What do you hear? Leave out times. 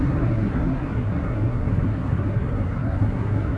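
Ferry engines running: a steady low drone with a constant hum in it.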